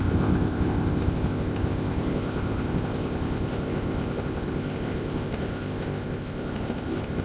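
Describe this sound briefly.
Argo amphibious ATV's engine running steadily as it drives into thick woods.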